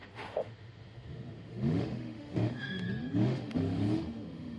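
A vehicle engine revving up and down several times from about two seconds in, over the steady low hum of the corn roaster's small drive motor turning the baskets. A couple of light knocks come in the first second.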